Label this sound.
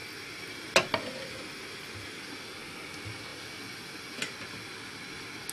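simmering pot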